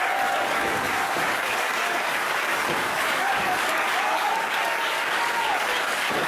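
Crowd applauding steadily, with voices calling out over the clapping.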